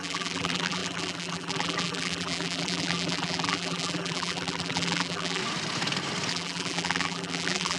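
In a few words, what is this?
lawnmower engine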